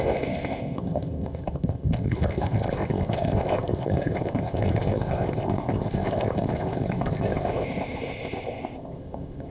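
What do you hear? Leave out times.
Scuba diver breathing through a regulator, heard underwater: long bubbling exhalations alternating with short hissing inhalations, about five breaths.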